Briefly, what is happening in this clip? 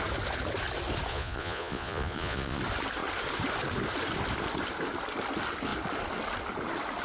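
Water sloshing and splashing irregularly as someone wades through floodwater, over a steady rush of moving water.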